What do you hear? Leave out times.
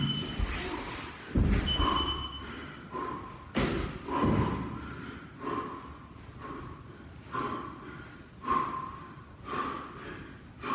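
A man's forceful breathing during fast sit-ups.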